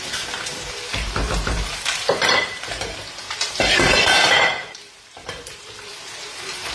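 Octopus and artichokes sizzling as they fry in a wok, stirred with a wooden spoon, with a few clicks from the pan and a louder burst of sizzling about four seconds in.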